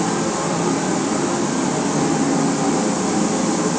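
Steady rushing noise of a ventilation fan running in a paint shop, constant and unchanging.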